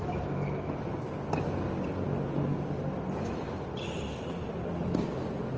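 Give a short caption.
Tennis rally on a hard court: a tennis ball struck by rackets a few times as sharp pops, with short high squeaks like sneakers on the court surface. Under it runs a steady low background rumble.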